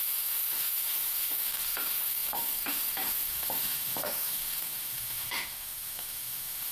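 A wooden spatula stirs and scrapes shredded chayote and coconut in a non-stick wok, with scattered knocks over a steady sizzle as the dry stir-fry, cooked without added water, is dried out. There is one sharp tap about five and a half seconds in, after which the stirring stops and only a fainter sizzle remains.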